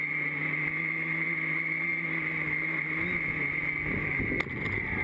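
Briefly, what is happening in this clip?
Quadcopter's brushless motors and propellers buzzing steadily in flight, heard through the onboard camera.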